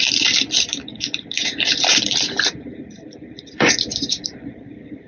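Small plastic zip-lock bag of nail tips crinkling as fingers work it open, followed by one sharp click about three and a half seconds in.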